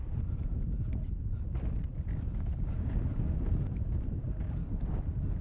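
Wind buffeting a GoPro Hero Session 5's microphone as a mountain bike rides dry dirt singletrack at speed, with a steady low rumble from the tyres and trail and scattered sharp clicks and rattles.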